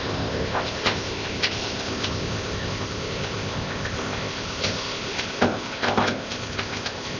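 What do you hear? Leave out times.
Doosan DX200A hydraulic excavator's diesel engine running under load, a steady low drone, while loads of rock and soil drop into a dump truck bed with irregular clanks and thuds.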